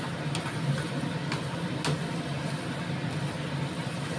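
Wooden spatula stir-frying glass noodles and vegetables in a frying pan, with three sharp clicks of the spatula against the pan, the loudest about two seconds in, over a steady low hum and hiss.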